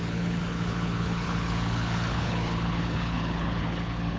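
Small riding lawn mower (garden tractor) engines running steadily as the tractors drive around.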